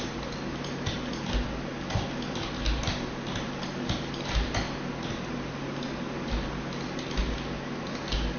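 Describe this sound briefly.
Computer keyboard keys and mouse buttons clicking now and then at irregular intervals, over a steady low hum: shortcut keys and clicks while editing a mesh in a 3D program.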